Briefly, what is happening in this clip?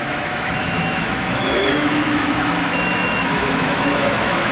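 Steady low rumble and hiss of vehicle traffic.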